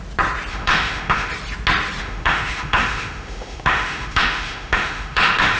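Chalk writing on a chalkboard: sharp taps of the chalk striking the board about twice a second, each followed by a short scratch as a letter is drawn.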